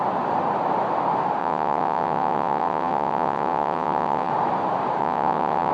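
Hurricane-force wind and driving rain: a loud, steady rushing that holds level throughout.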